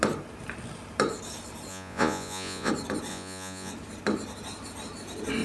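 Marker pen writing on a whiteboard: a run of short strokes at an irregular pace as letters are written and underlined.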